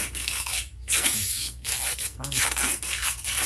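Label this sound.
rubbing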